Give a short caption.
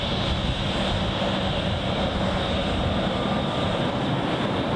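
Jet airliner engines running steadily at low taxi power. Early on a Boeing 737-300 rolls on the far runway.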